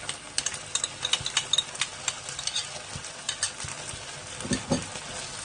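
Chili paste and sauce sizzling in a hot frying pan, with frequent sharp clicks and scrapes of utensils against the pan and bowl as the sauce is scraped in and stirred. The clicks thin out after about four seconds while the sizzle goes on.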